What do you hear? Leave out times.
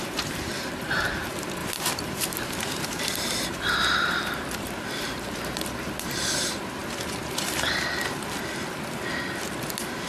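Hands squishing and rubbing raw whole chickens coated in wet turmeric and chili paste in a wicker basket, with scattered sharp crackles and clicks throughout.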